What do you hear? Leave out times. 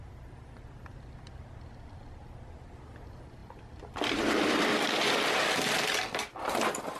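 A crowd of toy police cars and ambulances rolling down a board ramp together.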